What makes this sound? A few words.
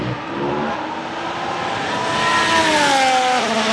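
F1 car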